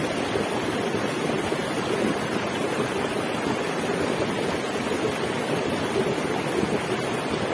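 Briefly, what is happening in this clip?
Small rocky stream rushing and splashing steadily over stones in a cascade.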